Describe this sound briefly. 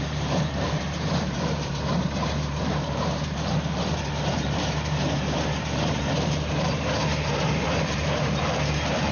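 Tractor diesel engine running steadily while powering a CAM Shaktiman square baler, with the baler's fast, even mechanical clatter on top.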